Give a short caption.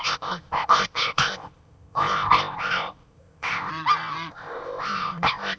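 White Chinese geese honking loudly at close range, in quick runs of harsh, repeated calls with a couple of short pauses.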